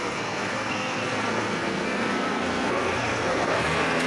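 Steady city street traffic noise, with a motor scooter passing close about three and a half seconds in, its engine getting louder.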